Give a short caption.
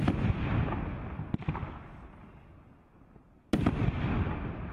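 Mixed-size fireworks cake firing.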